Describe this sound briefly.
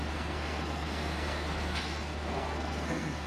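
A machine running steadily with a strong low hum and a constant noisy drone.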